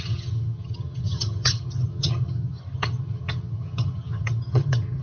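Crisp, irregular snaps of leafy green and herb stems being picked, about one every half second, over a steady low hum.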